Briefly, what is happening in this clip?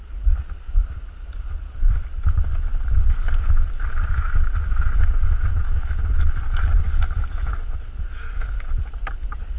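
Wind rumble on a handlebar or helmet camera's microphone as a mountain bike rolls over a rocky singletrack, with constant small rattles and knocks from the bike and stones under the tyres.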